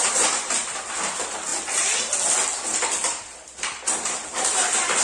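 Clear plastic packaging tray crackling and rattling as it is handled, with many small clicks and knocks of plastic pieces.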